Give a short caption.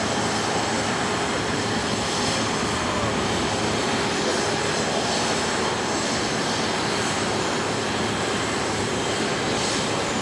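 Business-jet turbofan engines running on an airport apron, a steady rush and whine with a low hum underneath.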